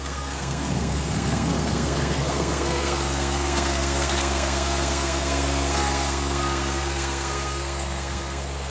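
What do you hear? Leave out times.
John Deere F935 front mower's diesel engine running steadily.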